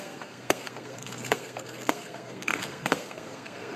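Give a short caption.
Aerial fireworks going off.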